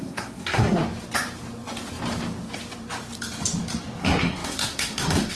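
A few knocks and rustles from a stainless steel kitchen trash can as packaging is thrown in, with the loudest knocks near the end.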